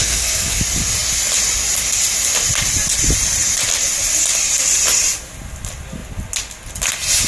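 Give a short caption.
Wooden garden furniture burning, crackling and popping, under a steady hiss of a hose spraying water onto the flames.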